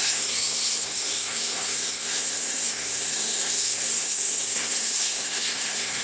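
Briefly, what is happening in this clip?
CNC plasma cutter's torch cutting steel sheet: the arc and its gas jet make a loud, steady, high hiss.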